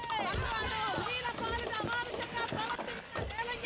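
Quick footsteps of several people running, with a crowd of voices shouting slogans behind them.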